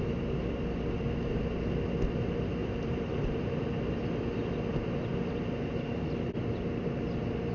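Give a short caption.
Vehicle engine running at a steady speed.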